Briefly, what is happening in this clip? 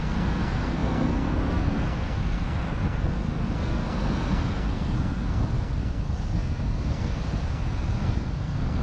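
A vehicle on the move: a steady low rumble of engine and road noise that holds level throughout.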